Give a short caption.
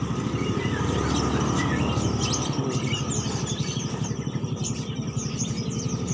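Many small caged songbirds chirping and twittering in quick, overlapping short notes, over a steady, loud engine rumble running close by.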